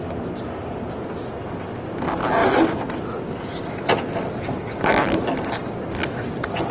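Zip ties being pulled tight, ratcheting in short rasps: about two seconds in, again about four and a half seconds in, and a shorter one near the end.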